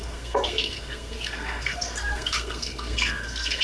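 A spoon stirring chicken, tomato and onion in a steel pot with a splash of hot water, making wet sloshing and sizzling sounds. A sharp knock comes about half a second in.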